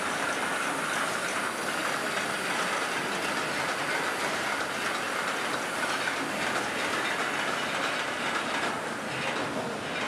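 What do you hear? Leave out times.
Cannery production line running: metal cans clinking and rattling against each other as they move along the conveyors and through the canning machinery, a loud, steady metallic clatter.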